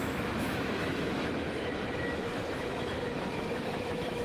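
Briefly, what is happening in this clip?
Freight cars of a long train rolling past.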